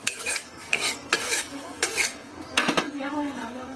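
A metal ladle clinking and scraping against a metal kadai (wok) and a steel pot lid: about seven sharp, irregular clinks over three seconds.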